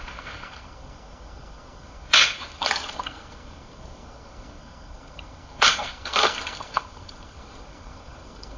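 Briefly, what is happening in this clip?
A homemade short sword slashing through a plastic jug.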